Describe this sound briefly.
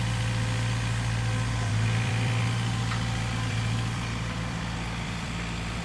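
Sany SY50U mini excavator's diesel engine running steadily under varying load as it digs, with a few scattered knocks.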